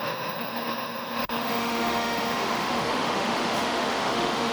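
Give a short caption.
Taiwan High Speed Rail 700T train pulling into the platform: a steady rushing noise of the cars rolling past, with a faint low hum underneath.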